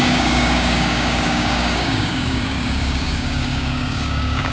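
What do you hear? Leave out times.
Diesel engine of a single-decker bus pulling away up the road.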